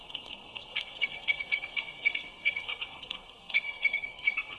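Young eagle in its nest giving a rapid series of high, chipping calls, about four a second, in two runs broken by a short pause midway.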